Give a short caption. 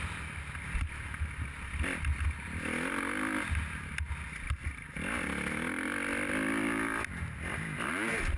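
Kawasaki KX250F four-stroke single-cylinder motocross engine on a dirt-track lap, revving up hard and dropping off again over and over as the rider works through the gears, with scattered knocks from the bike over the bumps.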